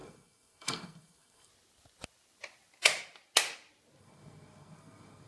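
An interior door and a switch being worked by hand: a few dull knocks, then two sharp clicks about half a second apart, after which a low steady hum starts up.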